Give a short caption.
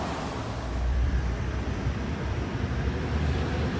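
Salt mine shaft cage moving in the shaft.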